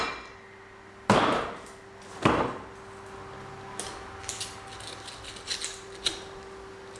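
A large beef rib section thumps heavily onto a plastic cutting table three times, then a butcher's knife cuts between the ribs with a run of small crackling clicks. A steady hum runs underneath.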